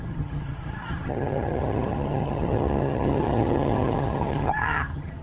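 Wind buffeting the microphone over the wash of shallow water on a reef flat, with a stretch of louder rushing, splashing water. About four and a half seconds in comes one short, loud, rising call.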